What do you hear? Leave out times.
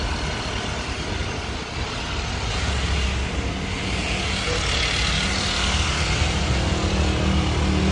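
Motor vehicle running with a steady low rumble.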